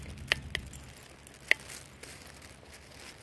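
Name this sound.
footsteps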